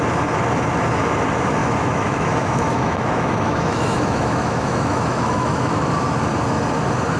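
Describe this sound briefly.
Fire engine's diesel engine idling steadily with a low hum.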